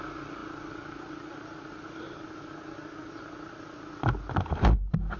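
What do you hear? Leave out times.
Motorcycle engines idling in a line of stopped bikes, their steady hum swelling a few times.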